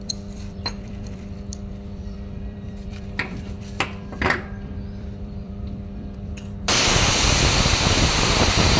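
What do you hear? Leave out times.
Handheld angle grinder cutting metal in three runs.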